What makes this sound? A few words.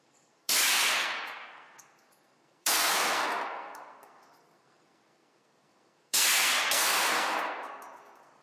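pistol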